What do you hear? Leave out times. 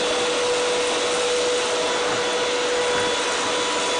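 Canister vacuum cleaner running steadily, its floor nozzle pushed back and forth over carpet tiles: a steady motor hum with a high whine above the airflow hiss, and a few soft knocks.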